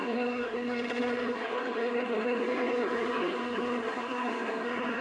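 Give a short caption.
Violas bowed with extended techniques in an experimental improvisation: a low held tone rich in overtones that stops and restarts several times.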